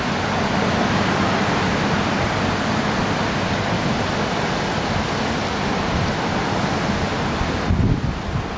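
Steady rushing wind noise on a camcorder's microphone, turning gustier with low buffeting near the end.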